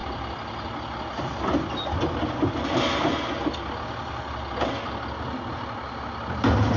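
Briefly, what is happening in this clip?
Automated side-loading garbage truck working: the diesel engine runs steadily under a whine from the hydraulic lifting arm, with sharp knocks as carts are gripped, lifted and shaken out over the hopper.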